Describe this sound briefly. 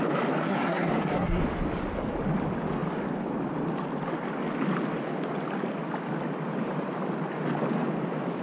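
Small waves washing over rocks in shallow sea surf, with wind buffeting the microphone.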